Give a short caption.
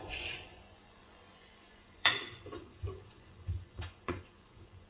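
A metal spoon scraping and tapping against a plate as a soft topping is spread over a tart, in a string of short clinks and knocks.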